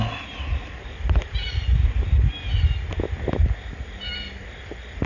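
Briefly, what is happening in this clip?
Outdoor summer ambience.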